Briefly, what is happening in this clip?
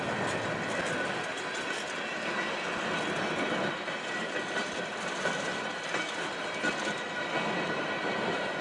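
Freight train covered hopper cars rolling past: a steady rush of steel wheels on rail with scattered clicks over the rail joints and a thin steady squeal.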